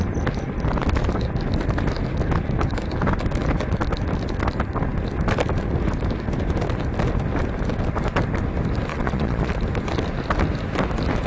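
Wind buffeting the microphone of a camera on a moving road bike: a constant low rumble with frequent small clicks and rattles running through it.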